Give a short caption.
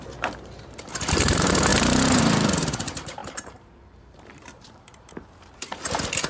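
Briggs & Stratton lawn mower engine being pull-started cold after 20 months unused.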